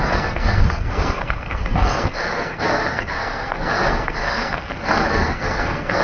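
Mountain bike tyres rolling over loose gravel, with wind buffeting a helmet-mounted microphone and the rider breathing hard, about one breath a second.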